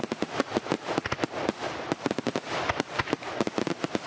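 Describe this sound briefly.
Aerial fireworks display.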